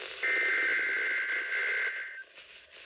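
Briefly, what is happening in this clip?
Reecom NOAA weather alert radio receiving an EAS Required Weekly Test: the SAME data header plays as warbling two-tone bursts over radio static.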